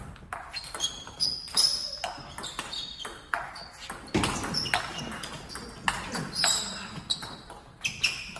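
Table tennis rally: the ball clicks sharply and irregularly off the rackets and the table as it goes back and forth.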